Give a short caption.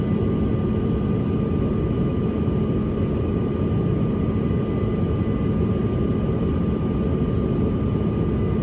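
Cabin noise inside a Bombardier CRJ-900 regional jet in descent: a steady rush of air and engine noise with a low hum and a thin high whine from its rear-mounted turbofan engines.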